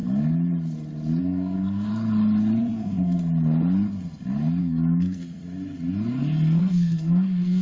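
Off-road 4x4's engine revving hard in repeated surges, its pitch climbing and dropping back several times, as the vehicle claws up a muddy slope.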